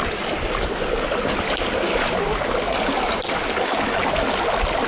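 Shallow rocky creek trickling steadily over stones, with a few light clicks, about three, spread through it.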